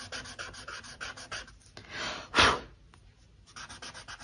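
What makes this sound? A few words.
drawing on paper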